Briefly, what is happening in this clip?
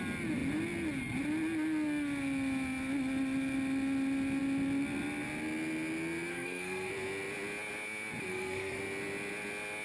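Spire GT3 sports racer's engine at high revs, heard from the open cockpit.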